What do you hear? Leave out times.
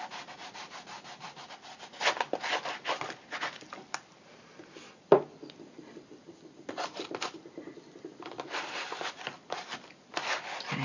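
A bone folder rubbed back and forth over freshly glued paper, pressing it down into the crease of the journal's fold.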